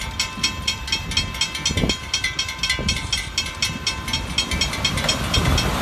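Railroad grade-crossing warning bell ringing in rapid, even strikes while the gate arms rise after the train has cleared, stopping about four and a half seconds in. Road traffic starts moving across the crossing near the end.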